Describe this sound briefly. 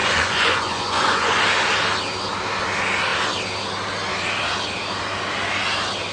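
Vacuum cleaner running with its hose nozzle drawn through a dog's fur.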